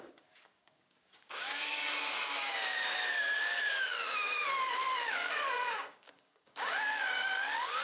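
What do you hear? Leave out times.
Cordless drill boring into a cardboard tube, its motor whine sagging in pitch as it bogs down.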